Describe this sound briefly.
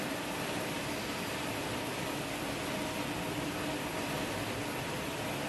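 Industrial tissue paper rewinding line for maxi (JRT) and toilet rolls running at speed: a loud, steady mechanical din of rollers and drives with a few held humming tones.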